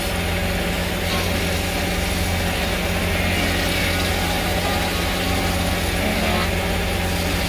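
Wood lathe running steadily, its motor giving a low hum under an even hiss.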